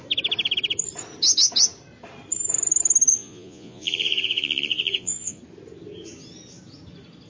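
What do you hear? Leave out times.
Male Van Hasselt's sunbird (kolibri ninja) calling in a long series of short bursts: sharp, very high chirps and short downward-sliding whistles.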